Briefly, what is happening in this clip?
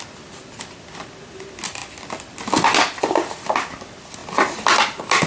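Clear plastic blister pack crinkling and clicking as it is handled and opened by hand.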